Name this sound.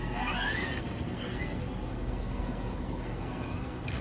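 RC car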